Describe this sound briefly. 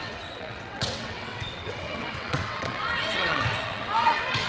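Indoor volleyball play in a large hall.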